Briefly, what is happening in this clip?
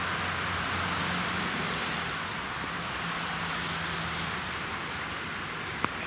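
Steady light rain falling.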